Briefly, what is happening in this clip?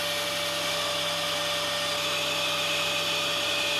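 Benchtop band saw running and cutting through oak: a steady motor-and-blade noise.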